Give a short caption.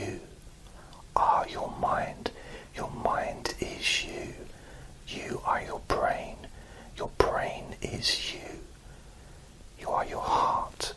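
A man whispering close to the microphone in short phrases with brief pauses, the s-sounds coming through as sharp hisses.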